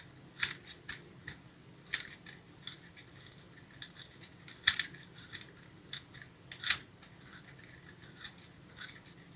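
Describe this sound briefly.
Irregular sharp clicks and ticks of plastic Lego Technic gears and parts in an unmotorized model mobile crane, worked by hand to move its boom.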